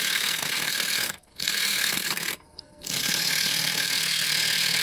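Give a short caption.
Turning gouge cutting a spinning tree-root blank on a Rikon 70-220VSR wood lathe: a steady hissing scrape of steel on wood. It breaks off briefly several times.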